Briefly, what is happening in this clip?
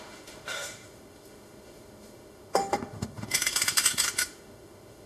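Stainless steel pot lid set down on a stainless steel pot: a clank.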